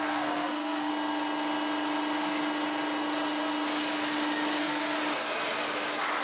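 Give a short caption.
ERMAK HAP 1270x35 CNC hydraulic press brake running: a steady mechanical hum and hiss, with a few short clunks spread through.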